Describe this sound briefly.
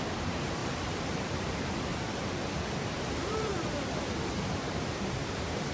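Steady rushing of a high waterfall's falling water, an even hiss that does not change.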